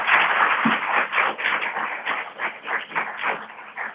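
Audience applauding: a dense patter of claps that thins out and fades away toward the end.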